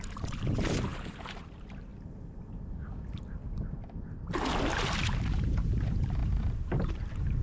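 Sea water slapping and splashing against a kayak's hull, with two louder splashes about a second and four and a half seconds in, over a steady low rumble of wind on the microphone.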